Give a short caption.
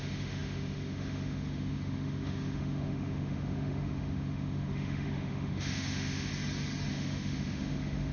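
Oxygen-fed ozone generator equipment running with a steady electrical hum.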